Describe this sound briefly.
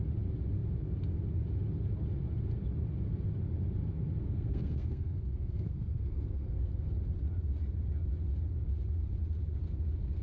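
Boeing 787-9 on its landing rollout, heard from inside the cabin: a steady, loud, low rumble of the engines and the wheels on the runway as the jet slows. A few brief knocks sound over it.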